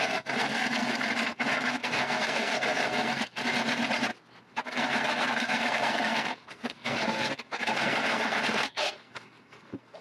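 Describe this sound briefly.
Hand saw cutting through the wooden tenon at the base of a turned vase, in long runs of fast strokes broken by brief pauses.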